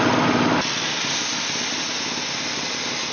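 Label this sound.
engine, angle grinder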